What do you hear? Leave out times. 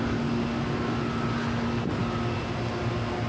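Steady low hum under a faint hiss.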